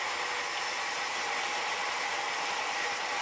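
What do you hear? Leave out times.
Large band sawmill running and sawing a log.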